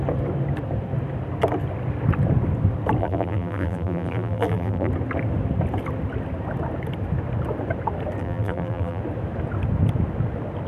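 Water sloshing against the hull of a small fishing boat at sea, with wind on the microphone and scattered light knocks and clicks.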